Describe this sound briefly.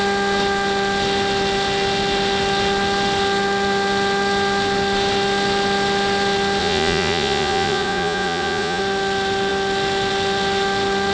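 Motor and propeller of an FPV model airplane, recorded from its onboard camera.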